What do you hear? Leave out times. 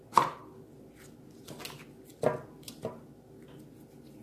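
Butter slime being stretched, folded and squeezed by hand, giving a dozen or so short clicks and pops at irregular intervals.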